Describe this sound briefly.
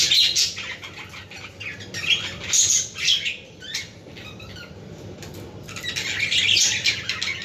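Several caged budgerigars chattering and chirping together, a busy stream of short high chirps coming in waves.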